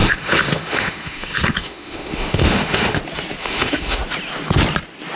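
A digging spade being driven into dry, rock-hard pasture turf to cut out a target: a string of irregular thuds and scrapes, a few sharp strikes standing out.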